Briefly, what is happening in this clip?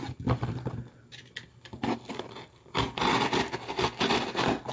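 A utility knife cutting through packing tape and cardboard on a shipping box: scratching, scraping and tearing with scattered clicks.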